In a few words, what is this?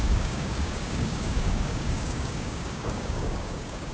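thunderstorm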